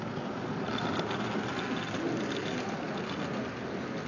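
Model freight train running along the layout track: a steady rumble of wheels on rail that grows louder about a second in, with light clicking over it.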